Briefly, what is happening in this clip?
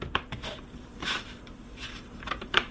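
Sharp clicks and taps of a 3D-printed plastic fan shroud being handled and pressed into place on a Lenovo ThinkCentre M720Q mini PC's metal chassis.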